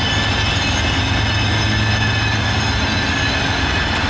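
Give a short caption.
Two GE Genesis diesel locomotives pulling a passenger train in slowly, their engines a steady low rumble with a steady high-pitched squeal from the train over it.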